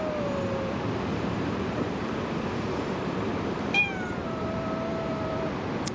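Singapura cat meowing twice: a drawn-out meow that falls in pitch, then a second, longer one about three and a half seconds in.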